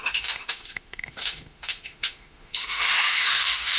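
Small metal chuck parts clinking in a metal tray. Then, about three seconds in, a bristle brush scrubs over the parts for just over a second, cleaning the old four-jaw chuck's jaws and screws.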